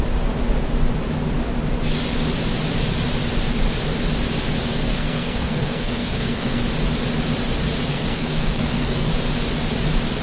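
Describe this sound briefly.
Compressed-air spray gun spraying vitreous enamel onto a sheet-metal panel.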